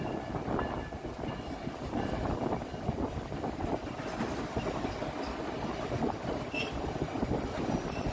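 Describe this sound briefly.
White Pass & Yukon Route narrow-gauge passenger cars rolling along the track, wheels clattering steadily on the rails.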